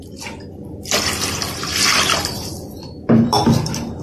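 A plastic spatula stirring water through soaked chana dal in a pan, with liquid swishing and slopping and one sharper, louder stroke a little past three seconds in.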